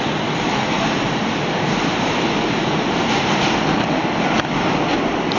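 Steady, loud noise from inside a moving New York City subway train car on the F line: wheels and rails running under the car.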